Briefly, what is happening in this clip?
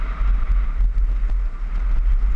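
Wind buffeting a helmet-mounted camera microphone during a fast downhill mountain-bike descent, over a constant clatter of the bike's tyres, chain and frame on a rough dirt trail.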